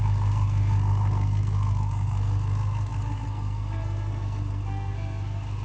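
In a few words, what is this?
car engine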